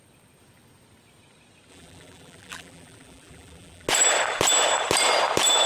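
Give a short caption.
Glock 17 9mm pistol fired in a rapid string of about ten shots, with each hit ringing the 6-inch steel swinger plates. After a pause, another quick string of about nine hits follows, heard close to the plates, each one a sharp clang that rings out.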